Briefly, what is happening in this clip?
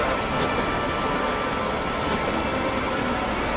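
Steady drone inside a moving bus on the highway: engine and tyre noise on a wet, snowy road, even and unbroken throughout.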